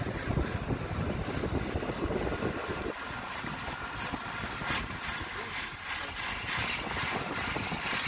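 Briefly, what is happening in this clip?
Willys CJ2A Jeep's Go-Devil four-cylinder flathead engine being started with the choke closed. It catches briefly a few times and dies away each time.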